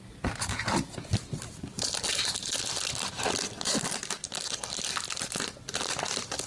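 A Topps trading-card pack wrapper being crinkled and torn open by hand: a few light clicks first, then a dense crackling from about two seconds in.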